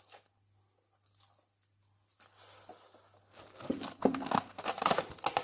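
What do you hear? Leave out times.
Clear plastic cling film crinkling and being pulled off its roll as it is wrapped around a bare foot.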